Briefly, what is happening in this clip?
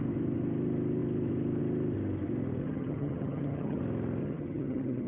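1965 Harley-Davidson XLCH Sportster's Ironhead V-twin running on the road, its pitch climbing as it pulls and dropping back at each gear change, several times over. The valvetrain clacks over the exhaust.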